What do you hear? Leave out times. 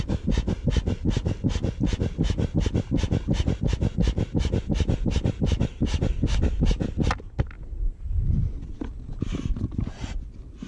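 Foot bellows pump inflating an inflatable boat.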